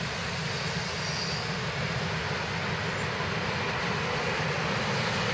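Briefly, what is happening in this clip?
Long freight train descending a mountain grade behind two electric locomotives, its wagons rolling past on curved track with a steady rumble and rail noise.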